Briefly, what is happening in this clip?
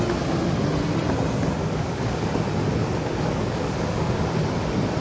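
Small waterfall pouring over rocks into a pool: a steady, even rush of falling water.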